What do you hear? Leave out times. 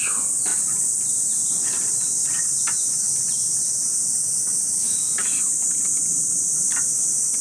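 A steady, high-pitched insect chorus, with scattered light clicks and knocks from a metal hanger pole being fitted beside a small camp table.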